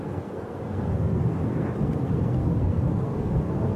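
Wind buffeting the microphone: a steady low rumble, with a few faint high chirps about two seconds in.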